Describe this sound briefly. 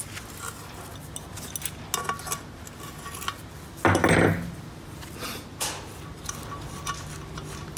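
Light clinks and taps of small metal parts and tools being handled, scattered irregularly.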